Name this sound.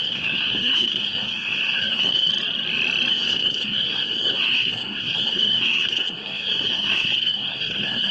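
frog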